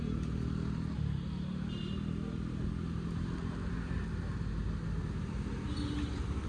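Steady low rumble of a car on the move: engine and road noise at low speed in town traffic. A faint, short high tone comes about two seconds in.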